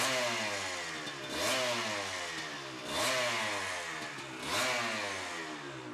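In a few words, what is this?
motorcycle engine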